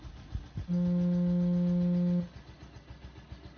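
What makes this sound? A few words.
vehicle horn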